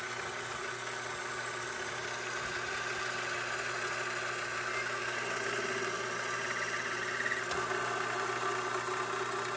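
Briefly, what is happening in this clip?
Vevor benchtop mini lathe running, its motor and spindle humming steadily as the chuck turns a small bar workpiece.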